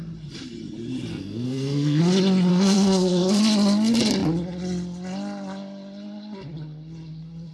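Rally car's engine revving hard as the car comes up and passes on a loose dirt stage: the note rises and is loudest from about two to four and a half seconds in, then holds steadier and fades as the car drives away.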